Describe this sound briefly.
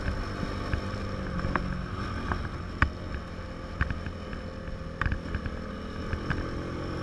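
150 cc single-cylinder motorcycle engine running under way, heard from the rider's seat, its pitch rising and falling with the throttle, with wind on the microphone.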